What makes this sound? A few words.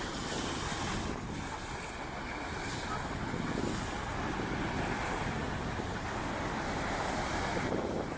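wind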